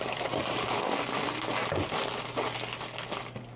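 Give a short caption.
A paper mailing envelope crinkling and rustling as it is handled by hand, in several irregular bursts.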